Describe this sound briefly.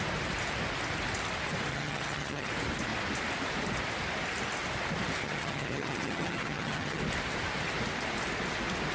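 Steady rain sound: an even hiss of falling rain, with low rumbles swelling a few times.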